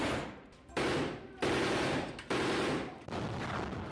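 Several bursts of automatic gunfire, each under a second long and starting sharply, one after another.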